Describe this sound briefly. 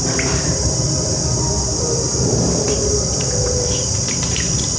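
A steady high-pitched hiss or chirring runs throughout, with faint small splashes and water movement as a baby monkey paddles in a plastic basin of water.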